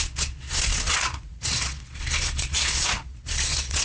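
Pages of a worn, falling-apart Bible being turned and handled, a run of short papery rustles.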